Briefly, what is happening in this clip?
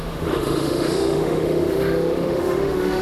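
Motor vehicle engine pulling away.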